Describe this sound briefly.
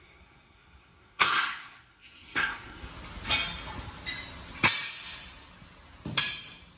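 Metal clanging.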